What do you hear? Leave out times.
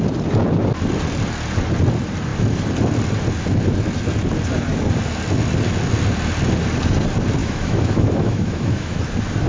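Wind buffeting the microphone on a moving motorboat, with the boat's engine running steadily underneath.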